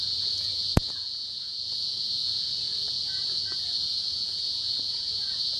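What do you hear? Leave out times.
Steady high-pitched drone of insects.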